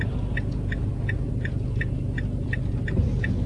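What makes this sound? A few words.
car indicator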